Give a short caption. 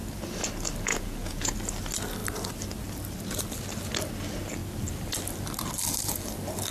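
Close-miked chewing of a McDonald's chicken nugget: mouth sounds with many small, irregular crunchy clicks.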